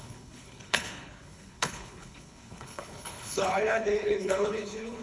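Four sharp percussive hits about a second apart, then voices begin singing a held, wavering tune about two-thirds of the way through.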